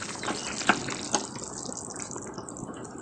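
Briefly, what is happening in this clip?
Prawn curry bubbling faintly in a metal kadai.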